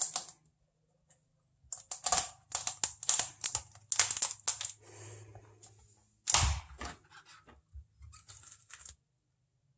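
A spaghetti squash being pried apart by hand on a plastic cutting board: runs of sharp cracking and tearing clicks from the rind and flesh, with one heavy knock about six and a half seconds in, then a few lighter clicks.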